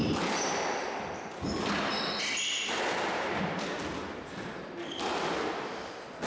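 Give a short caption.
Squash rally.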